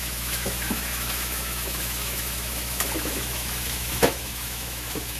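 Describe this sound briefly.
Water pouring from a pipe into a koi pond, splashing steadily over a steady low hum.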